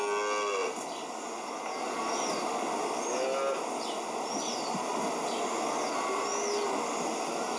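A young dairy calf bawling loudly for about a second as it is caught and held for a lidocaine injection that numbs its horn buds before disbudding. It gives a second, shorter bawl a few seconds later and a weaker one near the end.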